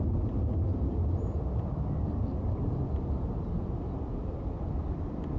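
Steady low rumble of outdoor background noise, like distant traffic or aircraft. A brief rising bird chirp sounds right at the start, and a few faint high chirps follow.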